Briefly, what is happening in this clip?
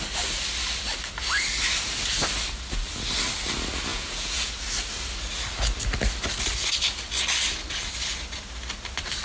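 Soft rustling of a duvet and the paper of a paperback book being handled and moved on a bed, in several irregular bursts.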